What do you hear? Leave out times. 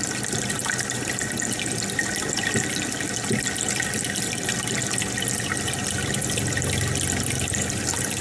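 Aquarium water bubbling and trickling steadily from an air stone's stream of bubbles, with many tiny pops.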